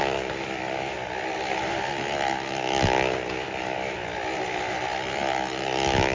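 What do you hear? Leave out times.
Motorcycle engine running hard as the rider circles the wall of a well-of-death drum.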